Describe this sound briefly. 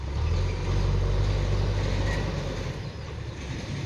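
Diesel engines of a JCB backhoe loader and a farm tractor running, the engine note rising and falling as the loader works soil into the tractor's trailer.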